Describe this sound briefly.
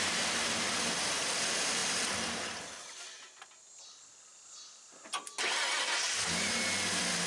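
Ford truck engine idling.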